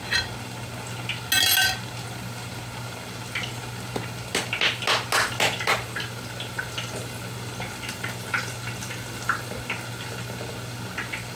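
A metal spoon scraping and clinking against a glass mixing bowl of mashed ripe plantain. There is one loud scrape about one and a half seconds in, then a quick run of about six sharp clinks around four and a half to five and a half seconds in, then only faint, soft handling ticks.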